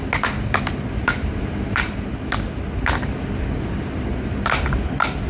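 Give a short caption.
Large plastic toy building blocks clicking and knocking together as a toddler presses and stacks them.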